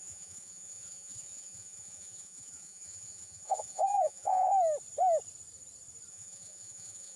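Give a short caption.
Spotted dove (tekukur) cooing.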